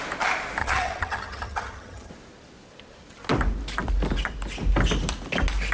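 Applause dies away, then a table tennis rally starts: the celluloid ball clicks sharply off the bats and table several times in quick, uneven succession, with low thuds underneath.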